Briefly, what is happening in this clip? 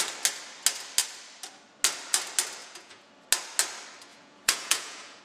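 Hammer and dolly tapping a thin steel panel, about fifteen sharp metallic taps at an irregular pace, some in quick pairs. The taps are knocking flat the panel that weld heat has distorted.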